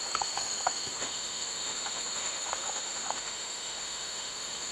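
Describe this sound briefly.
Crickets chirping in a steady chorus, held on two high pitches, with a few faint sharp clicks here and there.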